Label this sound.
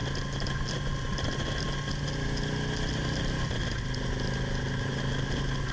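motorcycle engine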